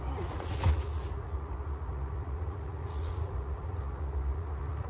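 Plastic grocery bags rustling as they are loaded into a car, with one sharp knock about a second in, over a steady low rumble.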